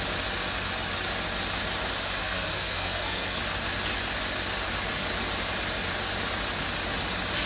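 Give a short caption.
Golden Boat touchless car wash machine running: a steady hiss of high-pressure water spraying onto the car, over a steady low machine hum.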